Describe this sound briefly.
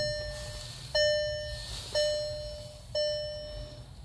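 A few sharp clicks.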